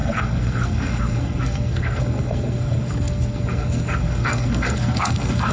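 A dog running on grass, making faint, quick, irregular sounds, loudest about five seconds in, over a low steady hum.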